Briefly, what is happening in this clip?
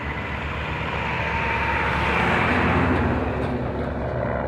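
Helicopter in flight.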